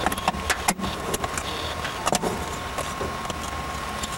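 Sharp clicks and knocks from a car's brake master cylinder cover being handled to check the brake fluid: a quick cluster of several in the first second, the loudest just before a second in, then single knocks at about two and a half seconds and near the end.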